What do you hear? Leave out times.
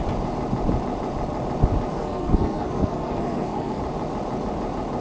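Oil-well pumpjack running: a steady mechanical hum from its drive, with a few scattered knocks.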